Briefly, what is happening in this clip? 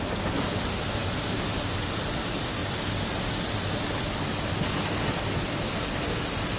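Row of atomizing spray nozzles hissing steadily as they mist the loaves on the conveyor before the oven, over the steady running of the production line.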